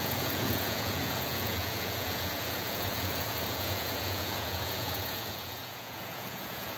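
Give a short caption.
Steady whirring rumble of model trains running along the layout's tracks.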